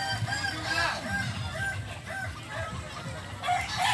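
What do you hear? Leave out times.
Several Kukuak Balenggek (Kokok Balenggek) roosters crowing, overlapping.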